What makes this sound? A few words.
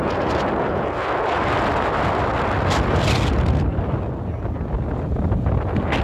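vehicle wind noise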